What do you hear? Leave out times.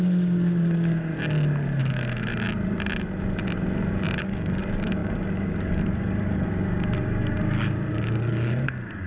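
Yamaha YZF-R3's parallel-twin engine running as the motorcycle rides at town speed, heard through a handlebar-mounted camera with wind noise and sharp clicks.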